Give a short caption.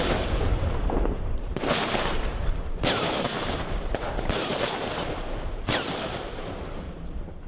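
A Geisha 'Geiko' 10-shot firework cake firing.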